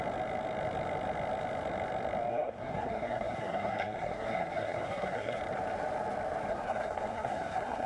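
Steady ride noise from a moving bicycle: wind rumbling over the microphone, with a constant mid-pitched hum. The noise dips briefly about two and a half seconds in.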